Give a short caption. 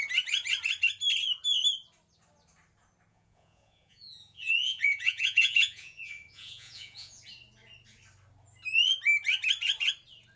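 Oriental magpie-robin singing.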